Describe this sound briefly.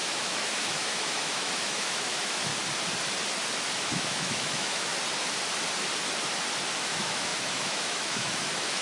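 Waterfall pouring down a rock face and splashing onto the rocks at its foot: a steady, even rush of falling water, heard up close.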